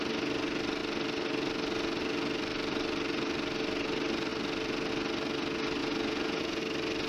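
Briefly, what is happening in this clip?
A 70mm film projector running: a steady mechanical whir and clatter.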